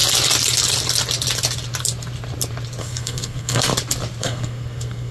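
Small plastic packaging crinkling and rustling as it is handled and opened for about two seconds, followed by a few faint clicks and taps, one sharper a little past the middle.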